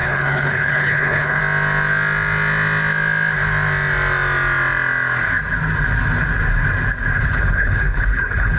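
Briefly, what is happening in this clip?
LMP3 prototype's Nissan V8 heard from inside the cockpit, running steadily at low speed with a high whine over it.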